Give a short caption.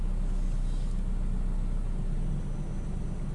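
Belanger FreeStyler in-bay automatic car wash running its brush stage on a car: the wraparound brushes and water spray give a steady, loud machine rumble.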